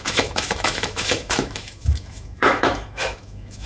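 A deck of heart-chakra oracle cards shuffled by hand: a quick, irregular run of soft card slaps and flicks, loudest about two and a half seconds in.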